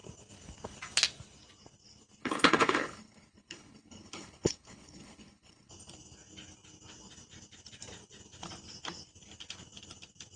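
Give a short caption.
Metal clutch parts of a Lifan 160cc motorcycle engine clicking and clattering as the clutch assembly is worked by hand onto its shaft.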